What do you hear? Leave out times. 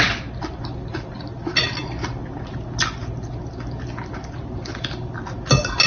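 Jar of Duke's mayonnaise being handled and mayonnaise scooped out with a utensil: a few scattered soft clicks and taps.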